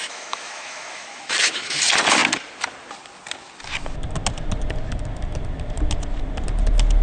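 A pen scratching across a paper page in a few strokes, then quick irregular clicking of laptop keys and a computer mouse over a low steady hum that starts about halfway through.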